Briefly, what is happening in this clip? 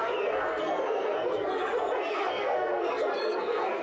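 A large pack of farm working dogs howling and barking together: a loud, continuous chorus of many overlapping rising and falling howls.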